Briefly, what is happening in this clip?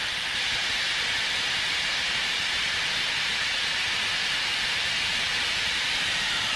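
Cockpit noise of a Blue Angels F/A-18 jet in flight: a steady, even hiss of engine and rushing air that holds unchanged throughout.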